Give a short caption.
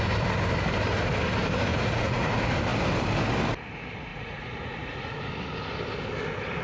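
Bombardier Dash 8-Q200 twin-turboprop airliner with both engines and propellers running as it taxis.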